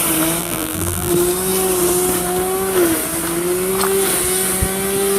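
A steady mechanical drone of a running motor, its pitch wavering slightly, with a few faint clicks.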